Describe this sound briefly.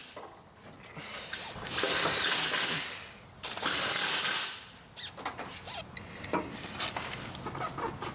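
Adjustable wrench working on a truck's rear upper control arm as its length is adjusted.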